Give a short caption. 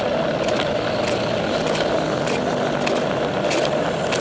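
Steady rolling road and wind noise picked up by a camera riding on a moving bicycle, with frequent small clicks and rattles as the bike goes over the road surface.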